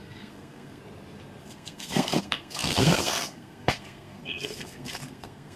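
Cotton crochet cord rustling and scraping as a handle is threaded and pulled through the stitches of a crocheted cotton bag: a few short rustles, the loudest about two and a half seconds in, with two light clicks.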